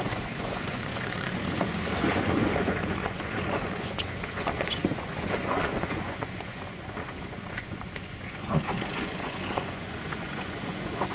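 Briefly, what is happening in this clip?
Nissan Patrol off-roader's engine running at low revs as the vehicle crawls slowly down a rocky track.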